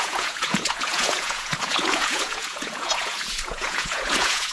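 Shallow rocky stream trickling and splashing, with scattered small knocks and clicks of stones shifted in the water.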